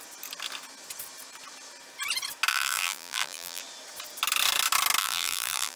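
Ratchet wrench clicking in two quick runs while the jack plate's mounting bolts are tightened to the skiff's transom: a short run about two and a half seconds in, then a longer one of about a second and a half near the end.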